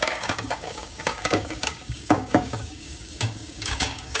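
Dishes being washed by hand in a stainless steel sink: tap water running and a plate being scrubbed with a sponge, with irregular clinks and knocks of dishes against the sink.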